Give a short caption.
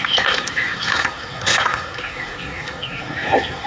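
Outdoor birds calling: a string of short chirps and whistled notes that glide up and down, with a few sharp clicks in between.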